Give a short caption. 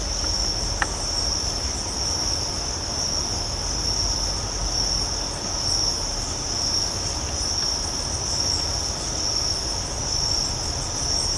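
Insect chorus of crickets: one high, evenly pulsing trill that runs on unbroken.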